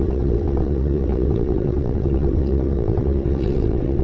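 Steady low rumble and hum inside a parked minivan's cabin, with a brief soft hiss about three and a half seconds in.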